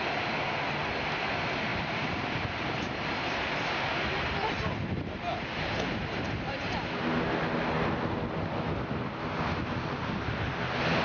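Loud, steady aircraft engine noise, building a little and taking on a faint hum in the second half.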